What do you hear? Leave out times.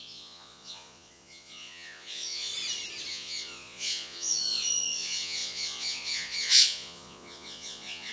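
Young Indian grey hornbills calling: a run of high, squeaky, overlapping calls.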